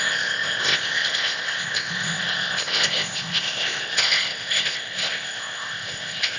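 Small electric motors and plastic gearboxes of a toy remote-control excavator whirring steadily, with scattered clicks from the gears, a cluster of them a little past the middle.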